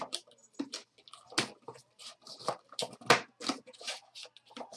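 Hands handling trading cards, packs and plastic card holders: an irregular run of quick clicks, taps and rustles.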